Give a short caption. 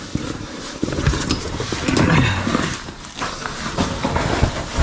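A caver crawling through a tight rock squeeze: clothing, boots and gear scuffing and knocking against stone.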